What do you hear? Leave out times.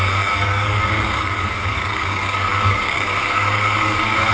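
Onboard sound of a 100cc two-stroke racing kart engine at racing speed, its pitch repeatedly rising and falling as it revs out and backs off through the corners.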